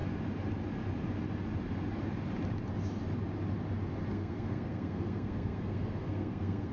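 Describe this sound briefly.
Steady road noise inside a car cruising on a highway: a low engine and tyre drone with an even rush of air and road hiss.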